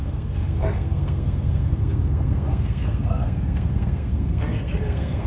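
Dodge Charger Scat Pack widebody's 6.4-litre HEMI V8 idling close by, a steady deep idle with no revs. Brief bits of men's voices come over it.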